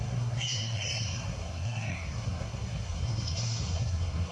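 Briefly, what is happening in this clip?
Birds chirping.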